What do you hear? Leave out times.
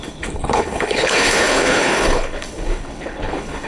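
Dry cat kibble poured from a bag into a stainless steel bowl.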